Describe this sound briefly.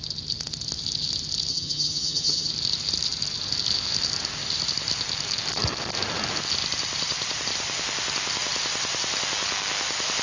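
A radio recording of natural sferics: sharp crackles and clicks over a hiss.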